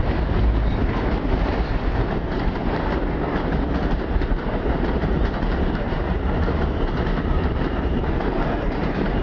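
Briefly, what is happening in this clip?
Subway trains in an underground station. An R160 train pulls out past the platform with a loud, steady rumble and clatter of wheels.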